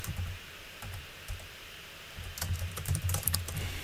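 Typing on a computer keyboard: a quick run of keystrokes, a lull of about two seconds with a stray tap or two, then another run of keystrokes.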